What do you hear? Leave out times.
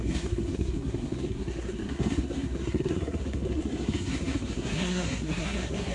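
Dirt bike engines running at low revs as the bikes crawl along a rutted trail.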